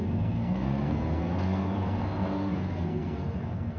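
Monster truck engine revving under load as the truck drives up onto the ramp and stacked cars, its note rising over the first couple of seconds and then easing off.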